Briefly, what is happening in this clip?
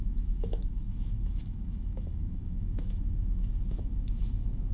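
Steady deep wind rumble of an ambient soundscape, with scattered faint clicks and drips over it.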